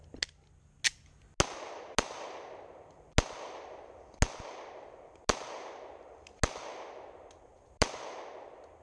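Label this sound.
pistol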